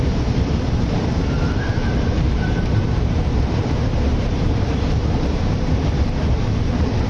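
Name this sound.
metro train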